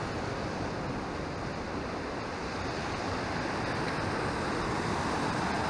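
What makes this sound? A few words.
creek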